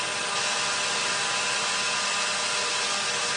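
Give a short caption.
Steady hiss with a faint underlying hum and no distinct events.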